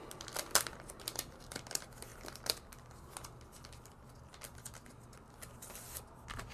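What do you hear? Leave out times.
Clear plastic product packaging crinkling and rustling as it is opened and handled.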